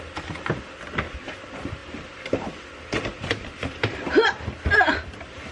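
Light clicks and knocks of grocery packages being handled, with two short vocal sounds about four and five seconds in.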